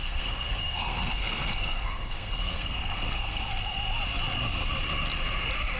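Axial Wraith RC rock crawler climbing loose rock, its electric drive giving a faint steady high whine that fades out near the end, with small clicks and crunches from the tyres and stones.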